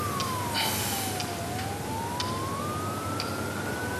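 A faint, distant siren-like wail: one pure tone sliding down in pitch, then slowly climbing back up, over a low steady hum. A few faint ticks fall in between.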